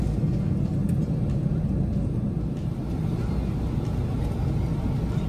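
Steady low rumble of an airliner cabin in flight: jet engine and airflow noise heard from inside the cabin.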